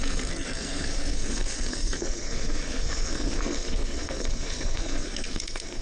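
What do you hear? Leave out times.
Mountain bike riding over dirt singletrack: a steady rush of tyre and low rumbling noise.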